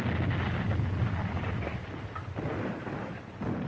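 Loud, low rumbling noise in surges, dipping briefly about two and a half and three and a half seconds in.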